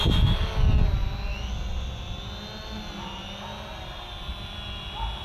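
Syma X500 quadcopter's propellers whining steadily in a hover just after takeoff. The whine drops to a fainter, steady level about one and a half seconds in. A couple of low thumps come near the start.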